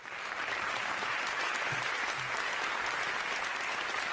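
An audience applauding: dense, steady clapping that comes in suddenly and holds level throughout.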